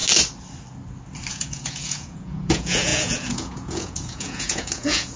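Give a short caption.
Paper gift wrapping being torn and crumpled as a box is unwrapped.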